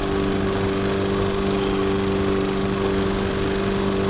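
Steady machine hum with a few constant low tones, unchanging throughout.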